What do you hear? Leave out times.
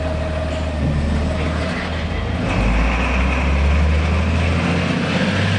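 Volvo L120F wheel loader's six-cylinder diesel running, its engine speed stepping up and down as the machine drives and works its boom.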